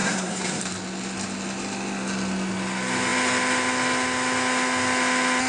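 Philips blender's small grinder jar running, milling fried garlic and fried shrimp crackers into dry koya powder. A steady motor hum whose pitch steps up about halfway through.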